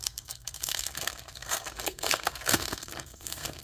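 Wrapper of a Garbage Pail Kids Chrome trading-card pack being torn open by hand, crinkling in a dense, continuous run of crackles.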